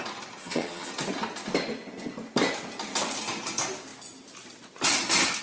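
Metal pet gate rattling and clicking as an animal scrambles against it, with a louder clatter just after four and a half seconds in.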